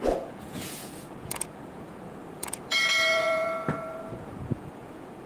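A metal bell struck once about two and a half seconds in, ringing with several overlapping tones that fade over about a second and a half. A short thump near the start and a few sharp clicks come before it.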